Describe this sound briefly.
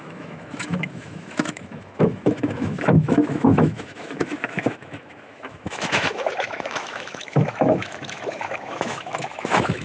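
Irregular rustling and knocking as a plastic sack of fish and a plastic bag are handled up close on a wooden boat.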